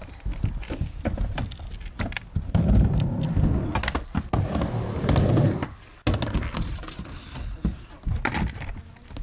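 Skateboards on a wooden mini ramp: wheels rumbling across the surface, with repeated clacks and thuds of boards and trucks striking the ramp and coping. The loudest rolling runs from about three to six seconds in, ending in a sharp hard hit, and another run of rolling comes near the end.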